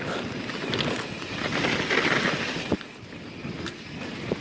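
YT Jeffsy 27 mountain bike rolling down a dirt singletrack: steady tyre noise on the dirt and wind rushing past the camera microphone. Two sharp knocks from the bike come about three seconds in and again near the end.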